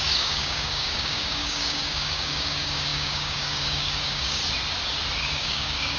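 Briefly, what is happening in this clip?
Woodland ambience.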